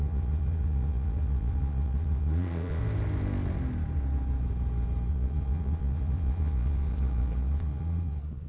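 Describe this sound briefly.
2020 Polaris 850 Pro RMK snowmobile's two-stroke twin engine running under way, its note rising and falling with the throttle.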